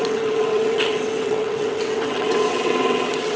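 Room tone: a steady machine hum at one even pitch, with faint voices in the background.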